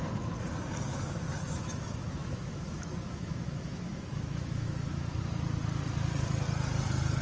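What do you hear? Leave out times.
Steady low rumble of road traffic and engines, swelling louder a couple of times.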